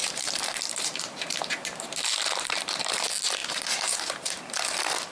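Foil Pokémon booster-pack wrapper crinkling in irregular bursts as it is handled and opened, loudest a little over one and a half seconds in; it stops about half a second before the end.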